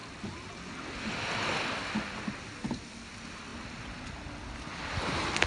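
Water washing against the hull of a small sailing catamaran under way, swelling about one and a half seconds in and again near the end.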